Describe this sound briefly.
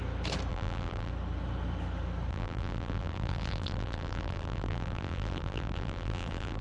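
A plastic sauce packet being handled and crinkled in the fingers.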